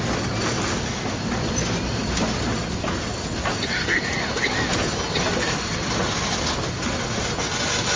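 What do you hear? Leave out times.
Narrow-gauge steam train rolling, heard from an open passenger car.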